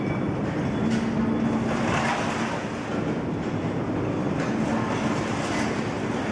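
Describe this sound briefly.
Overhead travelling crane with a lifting magnet at work over scrap metal: the drive motors give a steady hum that starts and stops several times as the crane moves. Several short bursts of clatter come from the scrap metal handled by the magnet.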